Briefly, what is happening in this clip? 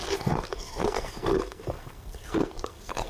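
Close-up crunching of frozen ice being bitten and chewed.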